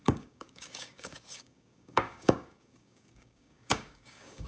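Tarot cards and their cardboard box being handled and set down on a wooden table: about four sharp taps and knocks, with softer clicks between them.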